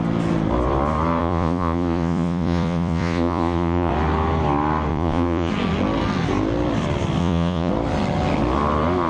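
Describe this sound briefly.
Motocross dirt bike engine heard from the rider's helmet camera, revving hard and dropping again and again through throttle changes and gear shifts.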